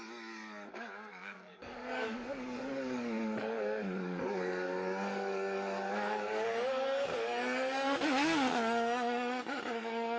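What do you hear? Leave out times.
Sports-prototype race car's engine running hard and close by, its pitch repeatedly climbing and dropping as the car accelerates and lifts through cone chicanes.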